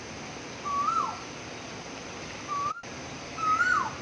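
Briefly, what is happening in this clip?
A bird calling over and over.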